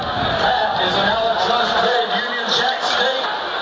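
Football stadium crowd noise: a steady din of many indistinct voices.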